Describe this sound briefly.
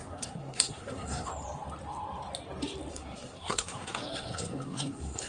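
A bare hand mixing and squeezing rice into curry gravy on a steel plate: soft wet squelching with many light clicks of fingers and rice grains against the metal.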